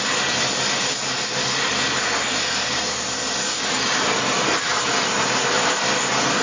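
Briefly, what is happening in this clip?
Spray welding torch flame hissing steadily as it heats a cast iron cylinder head's combustion chamber to cherry red for spray welding. The hiss swells briefly several times.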